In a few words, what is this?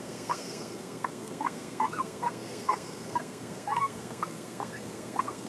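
guinea pig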